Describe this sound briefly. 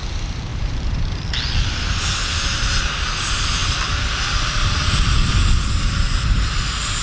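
Handheld angle grinder dressing cut steel bar: a long steady burst of grinding hiss with a thin motor whine, lighter broken passes.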